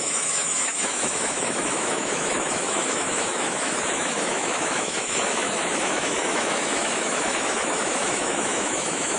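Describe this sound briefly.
Band saw running and ripping lengthwise through an old weathered wooden beam, a steady sawing noise.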